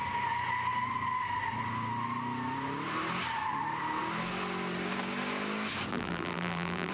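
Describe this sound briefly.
Subaru Impreza WRX STI's turbocharged flat-four engine, heard from inside the cabin, revving up and dropping back as it is driven hard through the gears.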